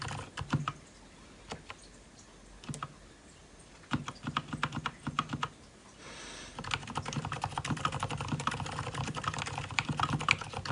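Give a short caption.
Fast, continuous typing on an Mstone Groove T87A tenkeyless mechanical keyboard fitted with tuned Gateron silent brown switches: a dense run of key strokes.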